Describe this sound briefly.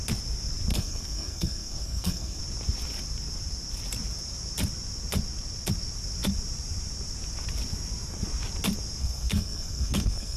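Steady high-pitched chirring of field insects.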